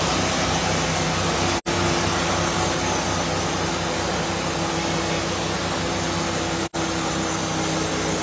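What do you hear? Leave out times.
Portable bandsaw sawmill running and sawing a squared log.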